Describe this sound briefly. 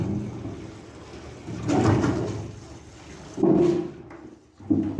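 Metal frame of a dough mixer sweeping back and forth through a trough of very wet, frothy Sangak dough.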